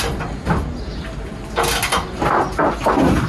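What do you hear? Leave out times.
Timber boards knocking and scraping against the wooden bearers of a truck deck as they are shifted and laid in place.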